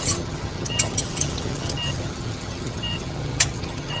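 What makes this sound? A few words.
patient monitor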